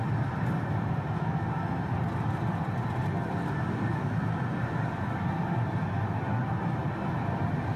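Continuous loud din of a pachinko and pachislot parlor, with many machines' sounds blended into one steady wash, heard muffled with little treble.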